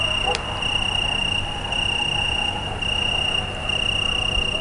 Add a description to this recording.
Paisagem sonora noturna na Barragem do Crrapatelo. Portugal Mapa Sonoro do Rio Douro. Night Soundscape at Carrapatelo. Portugal. Mapa Sonoro do rio Douro.